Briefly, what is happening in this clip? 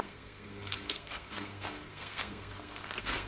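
Crumpled brown kraft packing paper crinkling and rustling in irregular bursts as a cat paws and pushes through it in a cardboard box.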